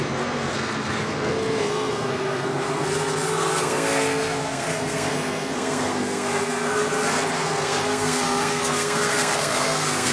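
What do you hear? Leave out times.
IMCA 305 sprint cars' 305-cubic-inch V8 engines racing on a dirt oval, loud and continuous. Their pitch rises and falls again and again as they accelerate down the straights and lift for the turns.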